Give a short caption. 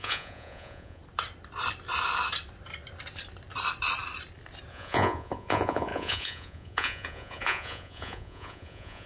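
Plastic-faced mallet striking the lever and wrench of a seized diesel exhaust brake clamped in a vise, with metallic clinks. The strikes come in quick runs of several blows with pauses between. They are hammering the rusted shaft loose after heating and penetrating oil.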